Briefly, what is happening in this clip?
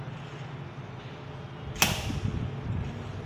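Expandable metal baton being handled.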